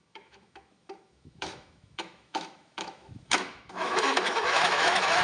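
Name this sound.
starter motor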